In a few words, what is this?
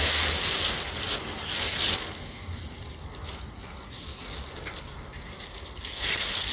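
leaves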